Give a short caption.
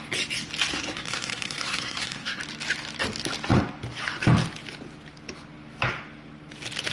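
Plastic bag crinkling and rustling, and a small cardboard box being opened by hand as a battery pack is taken out and unwrapped. Irregular crackles with a few knocks.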